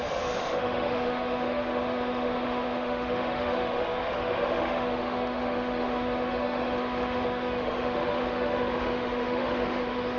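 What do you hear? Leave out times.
Class 91 electric locomotive and its train at close range.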